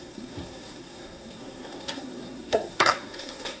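A few light clicks and knocks of parts being handled on a motorcycle's fuel tank as its front bolt is taken out and the tank is raised, over faint room tone, coming in the last second and a half.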